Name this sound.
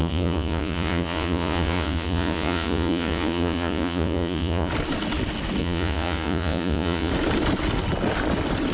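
mountain bike ride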